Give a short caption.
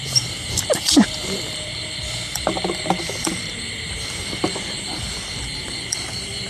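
Steady chorus of night insects such as crickets, with scattered footsteps and small crackles on the garden ground.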